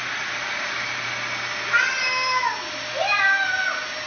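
Upright ball vacuum cleaner running with a steady hum. Two high, drawn-out cries break in, about two seconds in and again near the end, each under a second long.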